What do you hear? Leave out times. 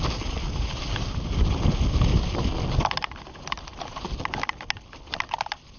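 Fully rigid Redline Monocog singlespeed mountain bike rattling and knocking as it rolls fast over a rough dirt trail, heard through a helmet camera's microphone.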